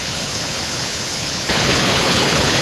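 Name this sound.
waterfall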